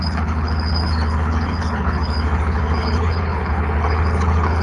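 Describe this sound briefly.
Old Caterpillar crawler bulldozers' diesel engines running steadily with a low, even pulse as they push dirt.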